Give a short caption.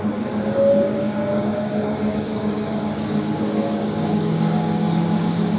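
Benchtop microcentrifuge spinning at 11,000 rpm to pellet bacterial cells.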